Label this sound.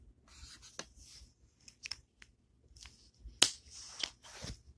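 drawing on paper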